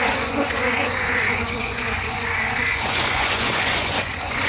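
Night-time insect chorus, a steady buzzing drone, with a few faint clicks in the second half.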